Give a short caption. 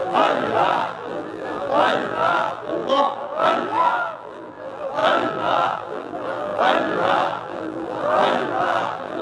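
A large group of men chanting dhikr together in a loud, rhythmic, repeated pulse, carried over a public-address system.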